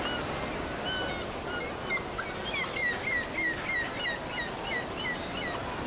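Mixed town ambience: a steady low background murmur with a bird chirping a quick run of short notes, about three a second, through the middle.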